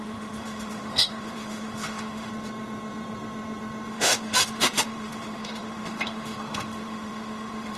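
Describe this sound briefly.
Sharp metallic clinks of small steel gears and a shaft being set down and shifted on a shop press's steel plate.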